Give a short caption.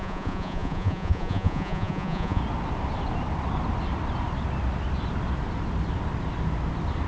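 Outdoor ambience with small birds twittering in many quick chirps, over a steady background hiss and a faint low hum.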